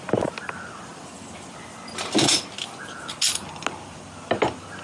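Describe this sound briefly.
Irregular knocks and taps of wooden pieces and hand tools being handled, about a dozen spread unevenly.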